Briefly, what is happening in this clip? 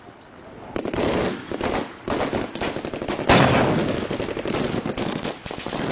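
Gunfire in a firefight.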